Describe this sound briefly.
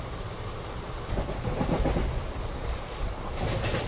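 ICF passenger coaches of an express train running at speed, heard from the open doorway: a steady rumble of wheels on the rails with clickety-clack.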